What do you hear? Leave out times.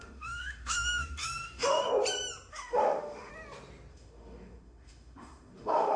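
A young puppy crying.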